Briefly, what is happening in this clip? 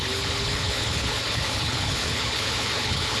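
An engine running.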